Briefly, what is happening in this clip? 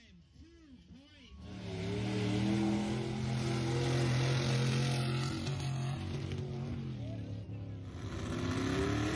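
Mud-race vehicle engines run hard at full throttle in two passes.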